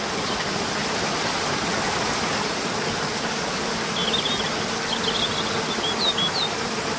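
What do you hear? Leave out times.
Rushing water of a waterfall, an even noise, under a steady low hum.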